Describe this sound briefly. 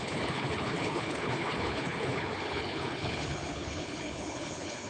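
Wacky Worm kiddie roller coaster train rolling along its steel track, a continuous rumble and rattle of wheels with a wavering wheel whine.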